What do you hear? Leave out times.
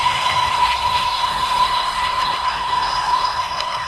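H0-scale model electric train running along the track.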